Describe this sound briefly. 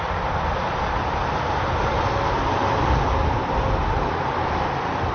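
Semi-truck pulling a moving-van trailer and a towed flatbed, passing by at road speed.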